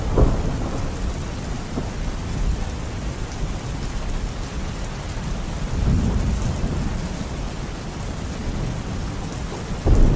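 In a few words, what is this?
thunderstorm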